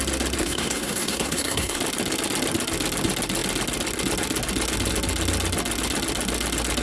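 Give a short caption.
Straight-stitch sewing machine running steadily for free-hand embroidery, its needle ticking in a rapid, even rhythm.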